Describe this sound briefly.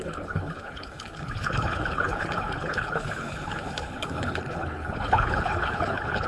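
Underwater sound of a diver breathing through a scuba regulator.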